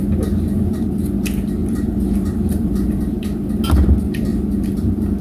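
Silicone spatula scraping and clicking against a glass mixing bowl as thick corn batter is scraped out into a round metal baking pan, with one louder knock about three and a half seconds in. A steady low hum runs underneath.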